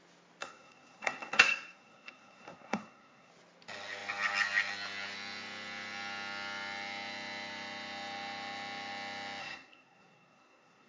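A few clicks and knocks, then a De'Longhi Nespresso capsule machine's vibratory pump starts about halfway through. It buzzes steadily for about six seconds and cuts off suddenly. The machine is faulty and puts out watery coffee instead of espresso, which the owner says is usually an old or dirty O-ring.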